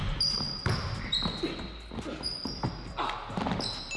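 A basketball dribbled on a hardwood gym floor, a series of bounces about every half second, with short high squeaks of sneakers on the court as the players move.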